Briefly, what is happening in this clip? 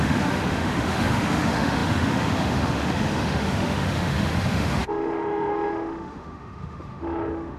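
Freight train cars passing close by with a steady rolling rumble and rattle.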